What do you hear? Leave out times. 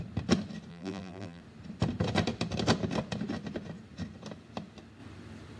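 A container and lid being handled over a cup: four bouts of rapid clicking and knocking, with quiet between them.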